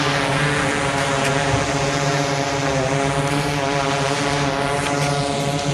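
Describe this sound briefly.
A motor running steadily: a hum with many overtones whose pitch wavers slightly.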